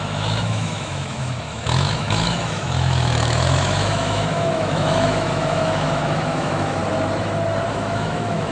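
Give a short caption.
Diesel farm tractor engine working under load in mud.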